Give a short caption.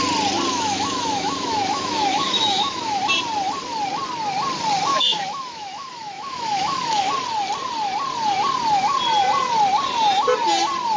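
A siren sounding a fast, even wail.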